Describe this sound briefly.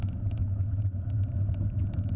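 Steady loud low rumble of wind and rolling noise on a handlebar-mounted camera as a mountain bike is towed fast along a dirt trail by running sled dogs.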